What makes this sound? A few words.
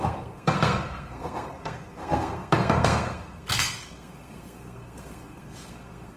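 spoon and pot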